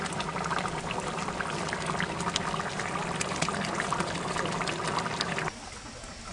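Thick mutton gravy bubbling and sloshing in a large cooking pot, a dense run of small wet pops and crackles over a low steady hum. It cuts off abruptly about five and a half seconds in.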